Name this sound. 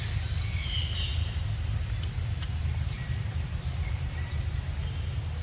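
ambience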